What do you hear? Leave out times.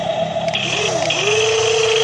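Electric motors of a Huina radio-controlled Kobelco SK200 model excavator whining. The pitch rises and falls in short spurts.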